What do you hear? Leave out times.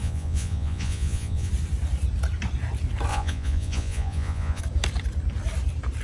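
Scattered light taps, clicks and rustles of bamboo skewers with grilled fish and crab being set down and shifted on banana leaves, over a steady low rumble.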